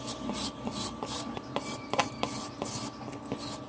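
A carrot being shredded into thin strands with a handheld julienne grater: a quick, uneven run of scraping strokes, about two or three a second.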